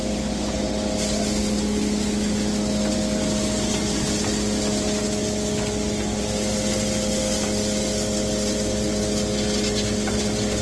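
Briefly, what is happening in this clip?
Small ore-processing mill running steadily, feeding crushed ore along a conveyor onto a gold shaker table: a constant motor hum with a few higher steady tones under an even, gritty hiss of ore and wash water.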